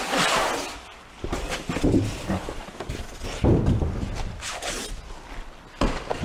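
Cardboard packaging being handled: rustling and scraping, with footsteps on a hard floor. Two sharp thuds, one a little past halfway and one near the end.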